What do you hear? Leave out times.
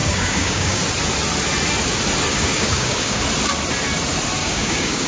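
Steady rushing noise of a motor and passing air while riding in a moving craft, heaviest in the low end.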